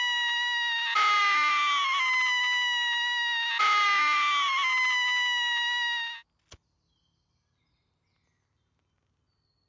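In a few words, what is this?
scream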